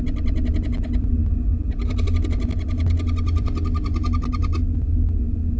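Barn owl giving rapid, evenly pulsed twittering calls in two runs. The first breaks off a little after half a second in, and the second starts about one and a half seconds in and lasts nearly three seconds. A steady low hum runs underneath.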